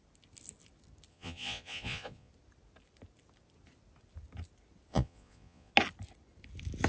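Knife cutting raw meat into chunks on a wooden cutting board: scattered small taps and short scraping cuts, and a couple of sharp knocks of the blade on the board. A louder low rumbling noise sets in near the end.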